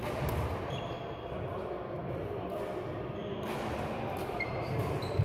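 Badminton hall sounds: sharp racket-on-shuttlecock hits and footfalls on the court floor, echoing in a large sports hall over indistinct voices, with a few heavier thumps near the end.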